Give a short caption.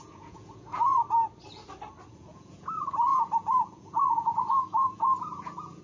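Zebra dove (perkutut) singing.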